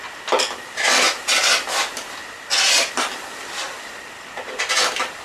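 Rotary cutter slicing through quilting fabric on a cutting mat: several short cutting strokes, each under half a second, with the acrylic ruler and fabric pieces handled between them.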